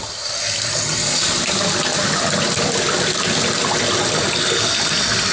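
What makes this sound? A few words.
faucet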